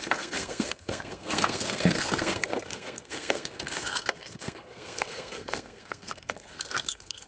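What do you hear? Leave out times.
Rustling and crackling from handling dry fishing-bait ingredients: a woven bag being rummaged and dry bait powder against a steel basin.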